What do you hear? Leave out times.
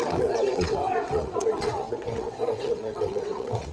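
Indistinct voices of people talking at a distance.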